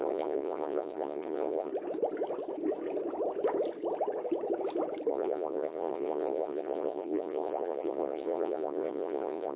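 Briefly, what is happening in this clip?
Steady bubbling water, a dense unbroken stream of small pops and gurgles: the sound of aquarium air bubbles.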